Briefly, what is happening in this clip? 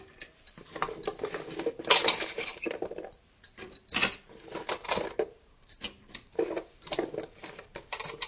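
Diced chayote being added to an aluminium pressure cooker: irregular metallic clinks and clatters against the pot, some with a short high ring.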